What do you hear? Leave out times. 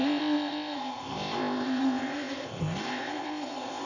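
High-speed CNC wood router's spindle running and cutting a wood panel, with a steady high whine and the hiss of the cutter through the board.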